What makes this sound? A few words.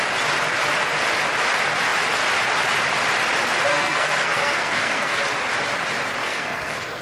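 crowd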